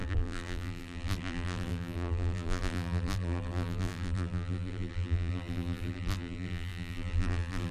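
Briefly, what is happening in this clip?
Enduro motorcycle being ridden off-road: a steady engine rumble with frequent sharp knocks and clicks throughout.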